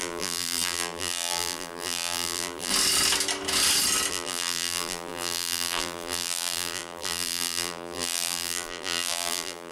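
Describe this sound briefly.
Manual chain hoist being worked by hand.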